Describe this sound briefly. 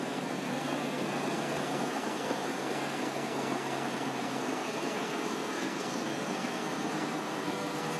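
New Holland T7.200 tractor's diesel engine running steadily while it drives a Kuhn HR 3002 power harrow through the PTO, the harrow's tine rotors spinning on a concrete yard rather than working soil.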